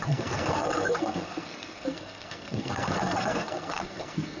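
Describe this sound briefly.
Scuba regulator breathing underwater.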